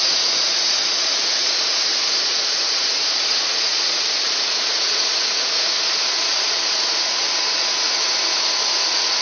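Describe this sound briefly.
Compressed air hissing steadily from an air-gun nozzle aimed at a fidget spinner, with an electric air compressor running steadily underneath.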